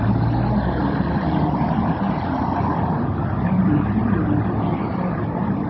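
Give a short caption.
Steady rumble of road traffic.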